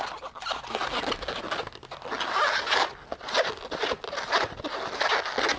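Inflated 260 latex modelling balloons squeaking and rubbing against each other in irregular bursts as they are twisted into bubbles.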